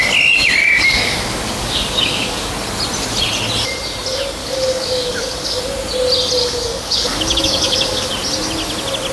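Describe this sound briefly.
Small birds chirping and singing, many short calls and trills overlapping over a quiet urban background.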